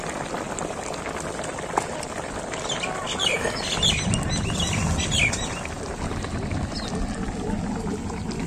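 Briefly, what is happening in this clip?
Fish and broccoli curry boiling in a kadai over a wood fire.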